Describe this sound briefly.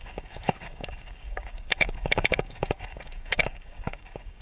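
Mountain bike rattling down a rough dirt singletrack: frequent sharp, irregular knocks and clatters from the frame, chain and fork over bumps, over a steady low rumble of tyres and wind.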